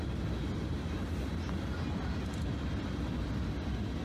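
Union Pacific diesel-electric freight locomotives moving a long train past, a steady low rumble of engines working under load.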